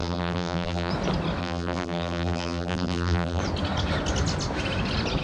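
Footsteps on rocky ground with birds chirping, many short high clicks and chirps over a steady low rumble.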